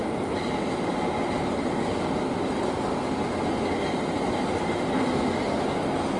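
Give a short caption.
Train car running, heard from inside the cabin: a steady rumble with a faint high, even whine above it.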